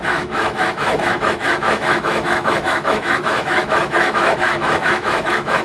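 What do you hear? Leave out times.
A fret crowning file rasping back and forth over a guitar's fret wire, rounding the fret's crown. There are three spells of quick, even strokes with two short pauses between them.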